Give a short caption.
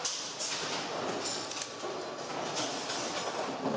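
Pachinko machine frame being pulled apart by hand with pliers and a screwdriver: steady clattering and scraping of plastic trim parts, with many clicks and screws rattling in a plastic tub. Thin high squeaks come and go as the plastic pieces rub.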